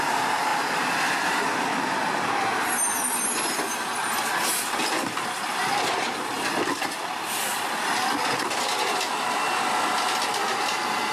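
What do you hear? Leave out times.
Automated side-loader garbage truck at work: its engine runs and its hydraulics whine, rising and falling as the arm grabs, lifts and dumps wheeled carts, with scattered sharp knocks of the carts and the arm.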